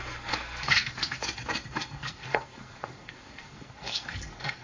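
A sponge in a rubber-gloved hand scrubbing a stainless-steel kitchen sink and wiping the counter and wall beside it: irregular short rubbing strokes and light clicks and knocks.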